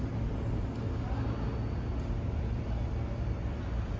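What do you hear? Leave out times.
New York City subway train running on the elevated track with a steady low rumble.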